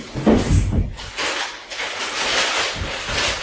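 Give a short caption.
Clear plastic bag crinkling and rustling as it is handled and pulled off a small engine.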